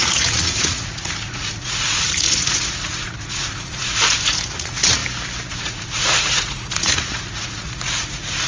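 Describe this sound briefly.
Rubber-gloved hands squeezing and scrubbing wet, powder-coated kitchen sponges: irregular squishes and gritty crunches with splashes of soapy water. A faint steady hum runs underneath.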